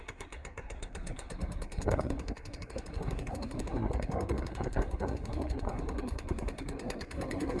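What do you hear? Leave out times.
Small Citroën tractor engine running steadily under load as it pulls two grain hopper trailers, with a few louder knocks along the way.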